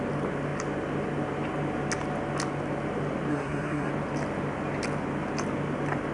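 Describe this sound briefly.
Person eating by hand: chewing and squishing mouth sounds, with scattered sharp clicks at irregular times, over a steady low hum.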